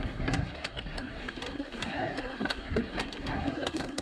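Mountain bike clattering and rattling over a rough, rocky trail on a downhill run, with many irregular sharp knocks over a steady rumble.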